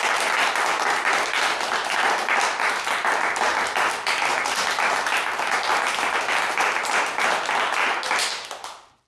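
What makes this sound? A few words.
applause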